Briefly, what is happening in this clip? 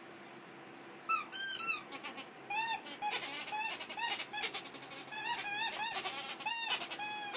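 A rubber squeaky dog toy chewed by a labradoodle puppy: a long run of short, high squeaks, each rising and falling in pitch. They come in irregular clusters of several at a time, with a few longer squeaks among them.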